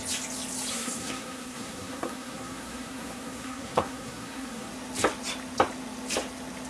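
Dashi broth with tofu simmering in a pan: faint bubbling with a few sharp pops, over a steady low hum.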